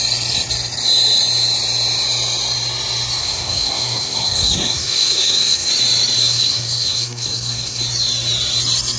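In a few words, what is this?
torch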